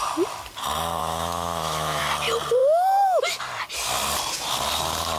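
A boy making long, low, droning throat sounds, with a short rising-and-falling vocal whoop about two and a half seconds in.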